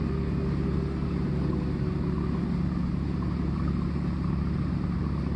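Steady low drone of a boat engine under way, with a constant rush of wind and water.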